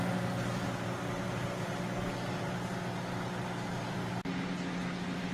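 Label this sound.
machine hum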